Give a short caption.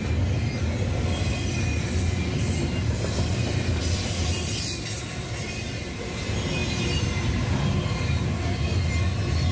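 Double-stack intermodal well cars of a freight train rolling past close by: a steady rumble of steel wheels on rail.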